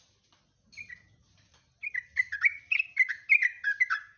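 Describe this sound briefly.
Yellow-vented bulbul (trucuk) singing.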